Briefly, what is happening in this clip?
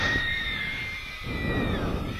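Low rumbling outdoor noise on the microphone that slowly fades, in light rain.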